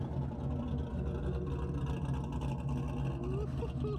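GM LS V8 swapped into a Honda Accord, idling steadily.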